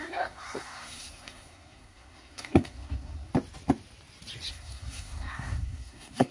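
Cardboard parcel boxes being handled: several sharp knocks and taps as the boxes are moved and pressed, with a cluster of quicker clicks near the end. A few short high-pitched calls sound faintly in the background.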